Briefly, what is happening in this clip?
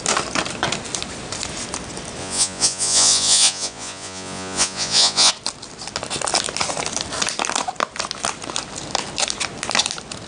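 Wax-paper wrapper of a 1985 Topps Garbage Pail Kids trading-card pack being torn open and crinkled.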